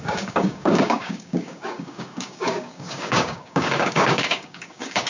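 Dog barking in a few short, sharp outbursts, agitated, amid the knocks and clatter of a screen door and house door as it is brought inside.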